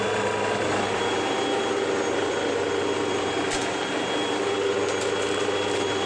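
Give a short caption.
Hoover upright vacuum cleaner running steadily, its motor drone carrying a couple of steady tones. Scattered sharp clicks and rattles come as bits of test debris, beads and grit, are sucked up through the floor nozzle.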